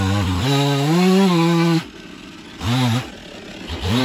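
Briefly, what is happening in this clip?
Gasoline chainsaw cutting through a waterlogged dock log. It is throttled up in about a dozen bursts, each rising and falling in pitch, with dips back toward idle between them.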